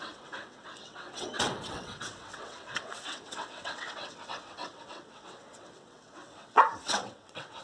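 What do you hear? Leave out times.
Dogs panting in short, quick breaths.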